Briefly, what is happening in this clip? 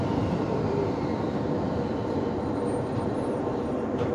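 VGF Pt-type tram heard from inside the passenger car.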